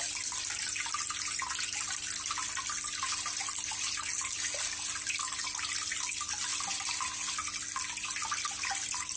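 Water from a turtle tank's filter return outlet pouring in a stream onto the tank's water surface, a continuous splashing. A faint steady low hum runs underneath.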